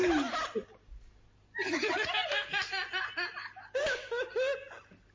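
A person laughing and chuckling in three short bursts with brief pauses between.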